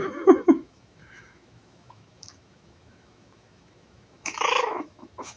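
Three-week-old puppies play-fighting, with two short bursts of puppy vocalizing: one at the start and one about four and a half seconds in.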